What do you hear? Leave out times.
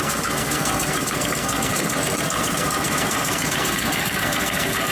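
XY-GU-20A box-drawing facial tissue folding machine running with a rapid, regular mechanical clatter. The beat quickens as its frequency inverter is turned up to raise the machine speed.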